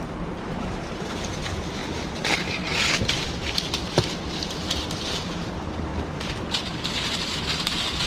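Dry-leafed cut branches rustling and crackling as they are handled and laid over a shelter frame, louder about two and a half seconds in and again near the end, with one sharp snap about three and a half seconds in. Steady wind noise underneath.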